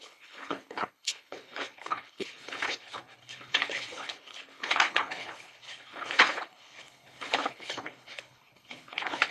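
Pages of a thick textbook being flipped quickly by hand: a run of irregular paper rustles and flaps, loudest around the middle.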